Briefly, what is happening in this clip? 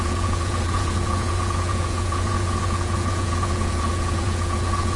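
Electric hand sander running steadily against a wooden board.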